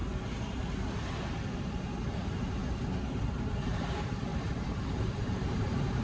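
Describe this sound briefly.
Straight-piped BMW E60 530d's three-litre straight-six turbo diesel pulling under hard acceleration, heard from inside the cabin as a deep rumble mixed with road and wind noise.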